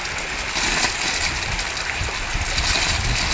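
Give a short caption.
Steady rush of running water, with an uneven low rumble of wind on the microphone.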